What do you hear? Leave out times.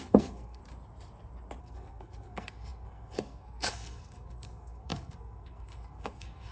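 Hand application of vinyl graphic film to a vehicle body panel. A squeegee scrapes and taps against the film.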